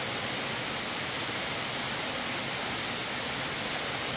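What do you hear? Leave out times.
Water from a small waterfall falling down a rock face and spattering onto stones.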